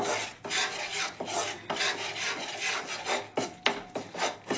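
Ladle scraping and stirring wheat flour roasting in ghee in a metal kadhai: a rasping scrape with each stroke, repeated a few times a second. The flour is kept moving so it does not stick to the bottom while it browns.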